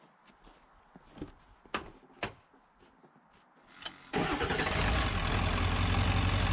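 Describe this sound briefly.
A few light clicks.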